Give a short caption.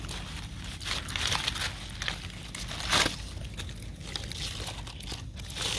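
Dry fallen leaves crinkling and rustling in short scattered bursts as long-tailed macaques move and pick through the leaf litter.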